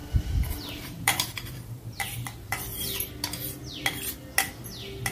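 Light clicks and taps of a steel spoon on a steel mixer jar and bowl as ground spice powder is knocked out into milk and stirred in, quiet overall. Faint short falling chirps recur every second or so.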